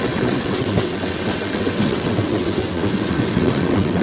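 Freight train tank cars rolling past at close range, steel wheels running on the rails with a steady, even noise.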